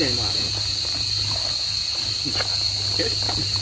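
Steady high-pitched chorus of insects that runs unbroken through the whole stretch, with a faint low hum beneath it.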